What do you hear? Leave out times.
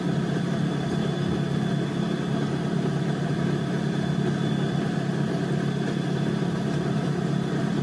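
Steady mechanical hum of a running motor, holding several fixed tones without change.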